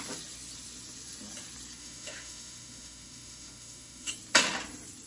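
Shrimp sizzling in a nonstick frying pan on a gas burner, with a utensil scraping now and then. About four seconds in there is a small knock, then a loud clank as the pan is set back down on the stove grate.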